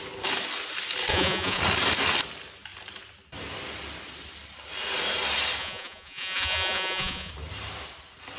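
Gloved hands handling shoe packaging: tissue paper crinkling and palms rubbing and sliding over a cardboard box. It comes in several rustling stretches, the loudest about one and a half seconds in.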